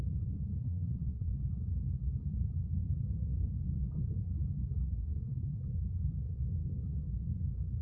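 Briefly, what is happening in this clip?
Steady low rumble of a car driving on a paved road, heard from inside the cabin: engine and tyre noise, with no change in speed.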